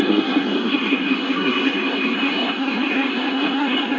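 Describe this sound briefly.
Lionel O scale Grand Trunk Western SD40 model diesel locomotives running with their onboard sound.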